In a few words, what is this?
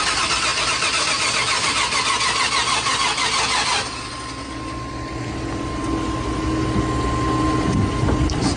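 truck engine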